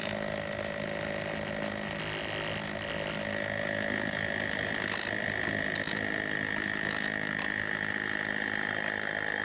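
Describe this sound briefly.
Electric motor of an HO-scale Auscision B class model diesel locomotive running on the layout.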